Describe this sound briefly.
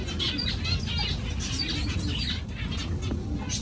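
Many small aviary birds chirping at once: short, high cheeps scattered irregularly, with a soft low dove-like cooing underneath.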